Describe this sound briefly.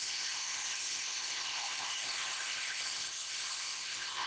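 Handheld angle grinder with a thin cut-off disc cutting through stainless steel tube: a loud, steady hissing screech of the disc in the metal.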